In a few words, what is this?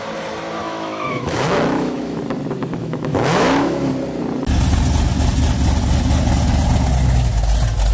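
car exhaust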